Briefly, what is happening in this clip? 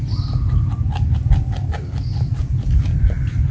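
Porcupine chewing fruit: a fast, irregular run of sharp wet crunches and clicks as its incisors bite through the flesh.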